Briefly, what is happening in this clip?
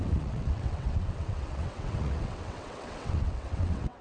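Water rushing out through a glacial lake's outlet canal and sluice, with wind buffeting the microphone in gusts.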